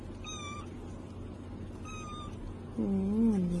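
A kitten mewing: two short high-pitched mews, about half a second and two seconds in, then a louder, longer meow at a lower pitch that wavers up and down near the end.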